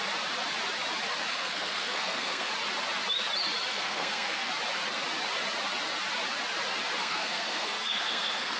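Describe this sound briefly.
Steady rush of a mountain stream.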